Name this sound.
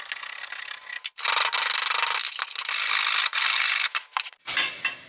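rubbing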